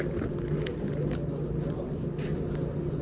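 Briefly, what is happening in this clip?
Plastic bags of soft-plastic fishing baits crinkling as they are handled off a display rack, a run of short crackles over a steady low hum.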